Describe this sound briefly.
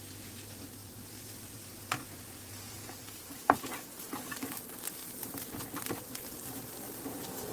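Chopped onion and grated carrot sizzling in a frying pan, being fried until lightly golden, while a wooden spatula stirs and scrapes them around the pan.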